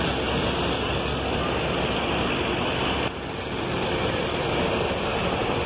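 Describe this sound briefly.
Steady noise of city buses running at a bus stand: engines idling and moving.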